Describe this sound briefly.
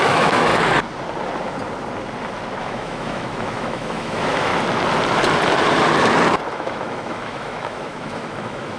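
A Suzuki Jimny driving past on dirt and gravel tracks: a rushing noise of tyres on gravel that builds as it approaches, several times over.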